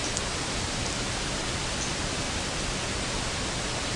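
Steady, even hiss of background noise, with nothing else heard: the recording's noise floor in a pause between words.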